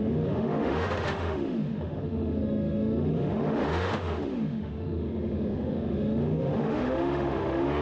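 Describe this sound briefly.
Supercharged, nitrous-equipped Honda VFR750 drag bike's V4 engine running at a fast idle and revved hard.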